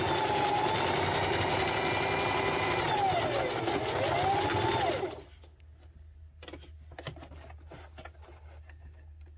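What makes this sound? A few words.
sewing machine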